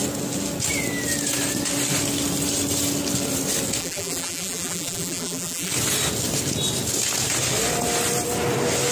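Dry, dusty cement crumbs and powder crushed in the hands and poured back onto a pile on a concrete floor: a steady gritty crackle with many small crunches.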